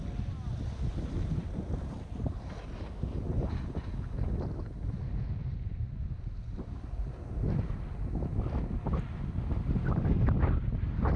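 Wind buffeting the microphone of a camera riding an open chairlift: a steady low rumble that swells louder near the end, with scattered sharper crackles in the second half.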